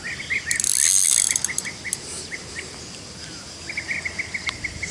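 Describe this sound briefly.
A hooked carp splashing at the water surface.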